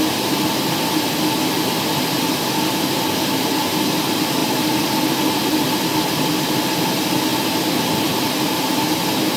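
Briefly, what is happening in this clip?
Aircraft engine and airflow noise heard from inside the cabin in flight: a steady, unchanging drone with a few constant tones in it.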